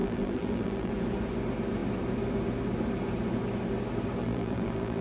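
A 1960 Philco tube AM radio, switched on for a power-up test after a capacitor replacement, puts out a steady hiss of static with a low hum through its speaker, with no station tuned in.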